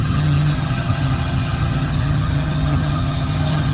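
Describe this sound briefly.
Bobcat MT55 mini track loader's diesel engine running steadily while the machine drives and raises and lowers its bucket.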